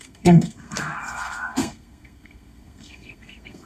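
A short spoken word, then a breathy whisper that ends in a click, then near silence.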